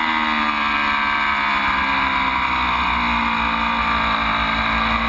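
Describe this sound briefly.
Ducati Panigale V4's V4 engine running hard at high revs, its pitch climbing and dropping several times as the bike accelerates and slows. A steady low rumble, likely wind, runs underneath.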